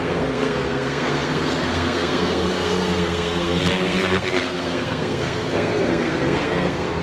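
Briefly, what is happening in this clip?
Four speedway bikes' 500 cc single-cylinder methanol engines revving together at the starting gate.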